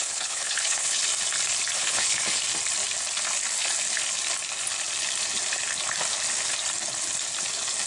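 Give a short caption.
Masala-coated fish pieces shallow-frying in hot mustard oil in a kadai, a loud steady sizzle.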